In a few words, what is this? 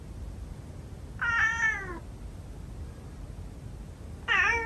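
cat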